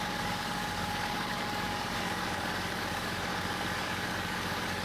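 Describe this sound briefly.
An engine running steadily at an even speed.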